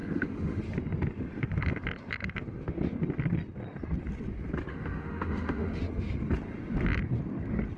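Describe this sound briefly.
Steel wheels and trucks of railroad passenger cars rolling directly overhead, heard from between the rails: a heavy, continuous rumble with irregular clicks and knocks of the wheels on the rails.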